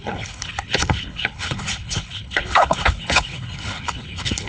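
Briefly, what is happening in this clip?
Metal spoon scraping and knocking against a wooden mortar while the pestle taps, as shredded green papaya and long beans are tossed for papaya salad: a run of irregular clicks and knocks.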